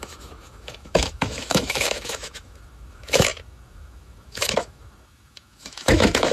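Cardboard VHS slipcase handled and turned over in the hand: several short scuffs and rustles of the sleeve rubbing against fingers, the longest cluster about two-thirds of the way through.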